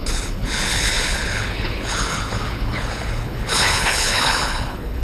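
A man breathing out hard and heavily, three long breaths in a row, over a low steady hum.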